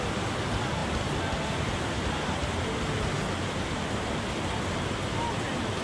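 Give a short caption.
Small mountain stream pouring over a little rock cascade into a pool, a steady close rush of water.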